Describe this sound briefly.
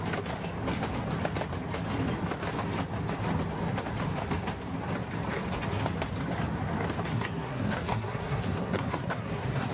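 Miniature steam train running along the track, heard from on board a carriage behind its 0-6-2 side tank locomotive: a steady rumble of wheels on rail with dense, rapid clicking throughout.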